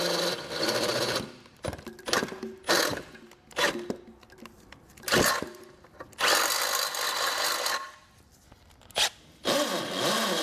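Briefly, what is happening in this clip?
Milwaukee FUEL cordless drill boring out factory holes through a car's frame rail, the bit cutting through the sheet steel. It runs in many short trigger bursts.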